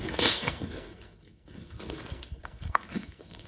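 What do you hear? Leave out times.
Hands kneading, pressing and stretching a large lump of thick slime, making sticky squishing and quick crackling pops.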